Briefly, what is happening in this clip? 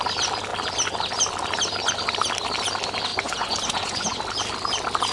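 Chickens and other birds calling: many short, high chirps overlapping throughout, with clucking.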